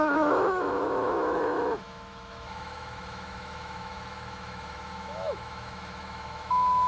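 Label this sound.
spray gun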